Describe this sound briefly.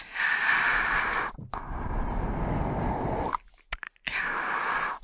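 Breath blown into a close microphone.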